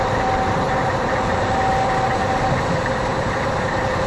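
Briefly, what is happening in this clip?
Steady road and engine noise of a car driving at highway speed, heard inside the cabin through a dashcam microphone, with a steady humming tone running through it.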